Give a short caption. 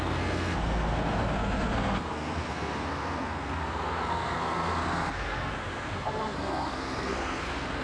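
Road traffic passing close by on a highway: cars swish past one after another over a steady low rumble.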